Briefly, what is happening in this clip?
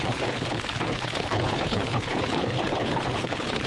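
Hail and rain pelting a vehicle's roof and windshield, heard from inside.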